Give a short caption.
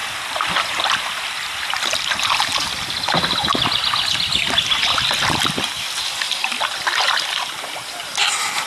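Kayak paddle strokes on a slow river: the blades dipping and splashing, with water dripping off them in many small ticks.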